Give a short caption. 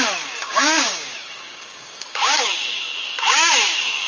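Two tiny electric motors with small plastic propellers, run from a toy-car RC receiver, whining in about five short bursts as the transmitter is worked. Each burst rises in pitch as the motor spins up and falls as it coasts down, and the last one fades out slowly. Faint clicks come between the bursts.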